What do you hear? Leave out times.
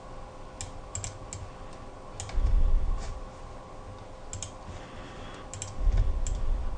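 Computer mouse clicking many times, in small clusters, while resistor symbols are dragged into place in a KiCad schematic, over a faint steady hum.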